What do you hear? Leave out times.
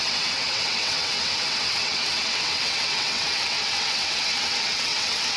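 Band sawmill blade ripping lengthwise through a mahogany beam as the log carriage feeds it past the saw: a loud, steady, high-pitched saw noise that holds without a break.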